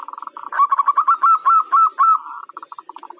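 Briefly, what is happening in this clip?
Zebra dove singing.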